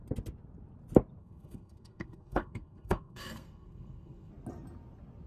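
Chinese cleaver slicing carrot on a bamboo cutting board: several irregular sharp knocks of the blade on the wood, the loudest about a second in. A brief scrape near three and a half seconds in as the slices are gathered onto the blade.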